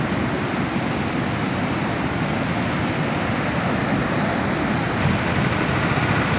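Flooded Cheruthoni river rushing past, a loud, steady rush of fast-moving floodwater.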